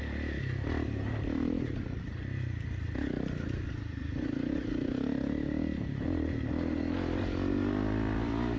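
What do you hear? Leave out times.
Honda CRF250L Rally's single-cylinder four-stroke engine running through an FMF PowerCore 4 exhaust while ridden off-road, the revs rising and falling with the throttle.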